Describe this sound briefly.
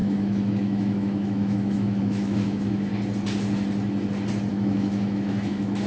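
Steady low machine hum, with faint scattered clicks and light taps over it.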